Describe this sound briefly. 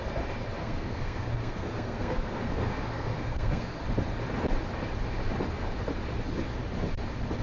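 Indian Railways express train running at speed, heard from an open coach doorway: a steady loud rumble of wheels on rails.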